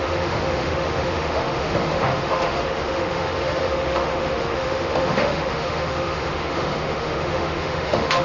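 Engine of rail track construction machinery idling steadily, a constant hum with a fixed tone, with three light metallic knocks from workers handling parts at the rail-car coupling.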